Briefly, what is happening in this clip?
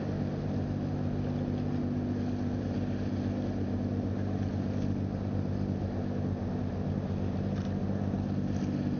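Large bulk carrier's engine running as the ship passes: a deep, steady drone of several low hums held at one pitch.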